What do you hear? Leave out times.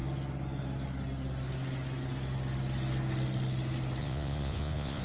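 Cessna 172 Skyhawk single-engine propeller plane flying over.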